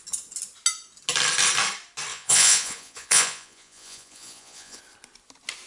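Knife and fork clattering and scraping against a dinner plate as it is handled, in three loud scrapes within the first few seconds among lighter clicks.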